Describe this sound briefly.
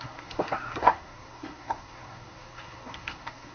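Computer keyboard being typed on: irregular key clicks in uneven runs, over a steady low hum.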